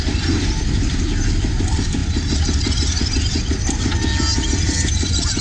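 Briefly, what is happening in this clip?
Spinning roller coaster car being hauled up a chain lift hill: a steady, rapid clicking rattle from the lift chain and track, over a low mechanical rumble.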